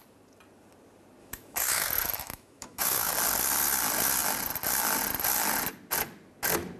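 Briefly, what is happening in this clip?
Cordless electric ratchet running in a few short bursts.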